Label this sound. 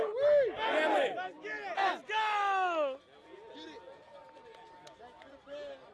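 team cheer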